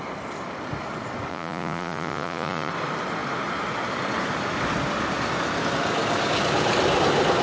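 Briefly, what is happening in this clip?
A motor vehicle approaching along the road.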